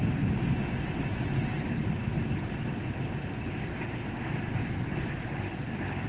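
Continuous low rumble of a thunderstorm with a faint hiss above it, a little louder in the first second.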